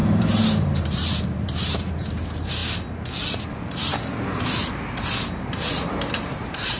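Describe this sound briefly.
Wire brush scrubbing the stainless steel screen of a Vactor 2100 micro strainer (particulate filter), scraping out packed twigs and debris.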